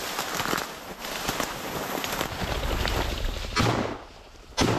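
Two shotgun shots about a second apart, sharp and loud, fired during a pheasant hunt. Before them comes the rustle of walking through cover.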